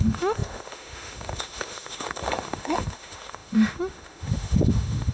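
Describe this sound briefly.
An Excalibur crossbow being cocked by hand with its front resting on the ground.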